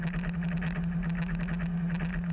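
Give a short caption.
VéloSoleX moped's small two-stroke engine running flat out, heard on board.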